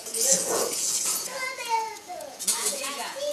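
Dry spice seeds being stirred and scraped with a wooden spatula in an iron wok, a light scratchy rustle, with faint voices in the background.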